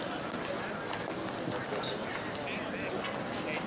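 Standing broad jump: a soft thump of feet landing on artificial turf about one and a half seconds in, with a few faint knocks before it, over faint background chatter of a crowd of players.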